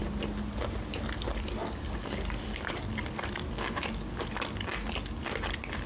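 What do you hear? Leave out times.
Close-up chewing of sushi rolls with a crunchy topping: wet, crisp crunches and crackles in the mouth, irregular and frequent.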